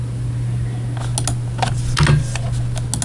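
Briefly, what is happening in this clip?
Computer keyboard keystrokes, tapped in short irregular clusters with pauses between them, over a steady low hum.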